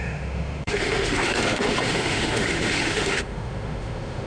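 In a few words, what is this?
water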